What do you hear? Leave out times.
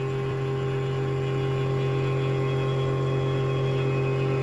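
CNC vertical mill cutting steel.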